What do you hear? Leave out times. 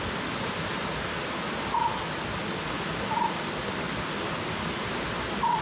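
Steady rushing of a jungle river.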